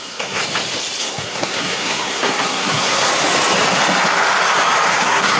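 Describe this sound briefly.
ÖBB passenger train passing, with a rushing rail noise and wheels clicking over the rail joints.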